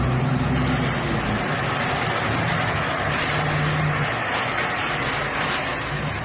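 Dump truck engine running while crushed gravel slides out of its raised bed, a steady hiss of pouring stones over the low engine note. A shovel scrapes into the gravel pile.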